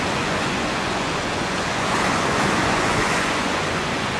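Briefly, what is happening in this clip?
Rough estuary water with waves breaking and washing in the surf, and strong wind blowing across the microphone.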